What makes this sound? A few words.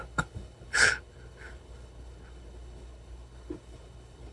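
cat paws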